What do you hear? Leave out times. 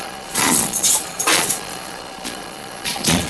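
Footsteps and shoe scuffs on a hard floor: a few separate scraping steps.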